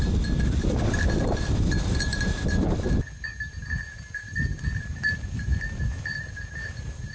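Wind rumbling on the microphone and brush rustling under walking feet, with a thin high ringing tone that keeps on throughout. About three seconds in the sound drops abruptly to a quieter field with soft low thumps of footsteps and lighter wind.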